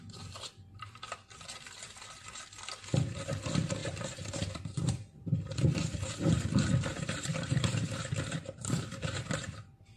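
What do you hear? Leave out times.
White plastic spoon stirring and scraping a wet, gritty mix of granulated sugar, citrus juice and dish soap around a plastic bowl: a crunchy scratching with a few brief pauses.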